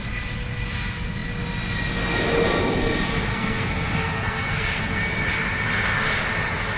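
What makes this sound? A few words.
jet engine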